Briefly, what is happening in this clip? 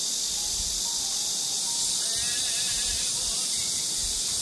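Steady, high-pitched insect chorus.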